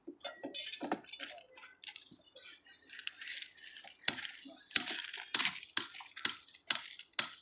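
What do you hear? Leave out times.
Irregular metallic clinks and knocks of hand tools striking steel rail and its fittings during a rail repair: many sharp strikes.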